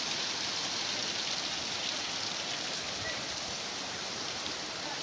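Shallow river water rushing steadily over rocks.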